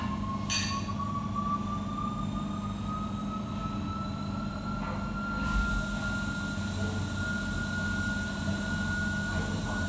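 Steady machinery hum in a commercial kitchen, with a faint whine that slowly rises in pitch and then holds steady. A sharp click about a second in and a few faint knocks and clatters.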